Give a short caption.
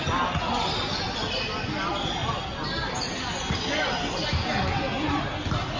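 Indoor basketball game on a hardwood court, echoing in a large gym. A basketball bounces on the floor, sneakers give short high squeaks, and players and spectators call out in indistinct voices.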